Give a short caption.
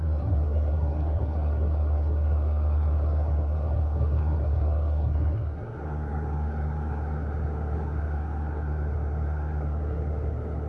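Cessna 172's piston engine and propeller droning steadily, heard inside the cabin.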